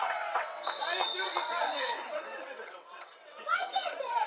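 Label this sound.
referee whistle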